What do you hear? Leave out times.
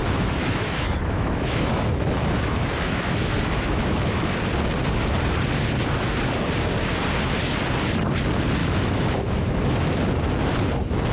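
Steady, heavy wind noise on a GoPro Hero 6's microphone at riding speed on a KTM Duke 390 motorcycle, with the bike's engine and tyre noise mixed underneath. There are a few brief dips.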